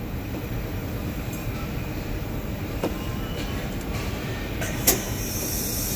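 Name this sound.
tower crane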